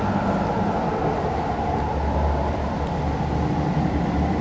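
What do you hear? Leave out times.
ET122 diesel railcar pulling away down the tunnel, its engine a steady low drone carried along the tunnel.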